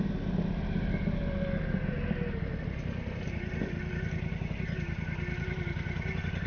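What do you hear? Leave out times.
Quad (ATV) engine running while riding, its pitch rising and falling with the throttle.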